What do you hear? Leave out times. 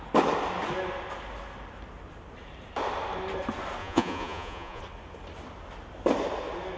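Tennis racket strikes in a rally on an indoor clay court.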